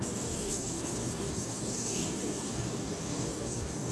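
A cloth wiping dust off the aluminium body of a unibody MacBook Pro: a steady, high-pitched rubbing that starts just after the beginning.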